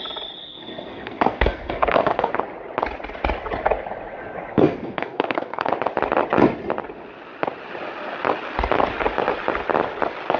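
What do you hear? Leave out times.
Fireworks display: multi-shot firework batteries and aerial bursts going off in quick, irregular bangs and pops.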